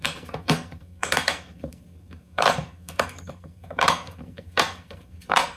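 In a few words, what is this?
pop-it toy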